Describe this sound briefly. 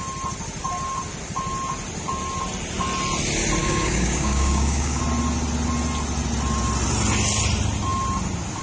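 A truck's reversing alarm beeps at an even pace over the low rumble of a diesel engine.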